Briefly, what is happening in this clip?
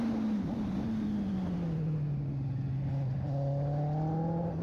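Honda CB650R's inline-four engine heard from the saddle while riding. Its pitch climbs and falls several times as the throttle is opened and closed, over a steady rush of wind.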